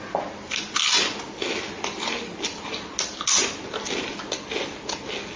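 A person chewing and biting food close to the microphone, with small wet mouth clicks and two louder crunchy bites, about a second in and about three and a half seconds in.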